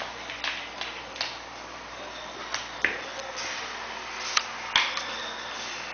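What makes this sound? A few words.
banana plugs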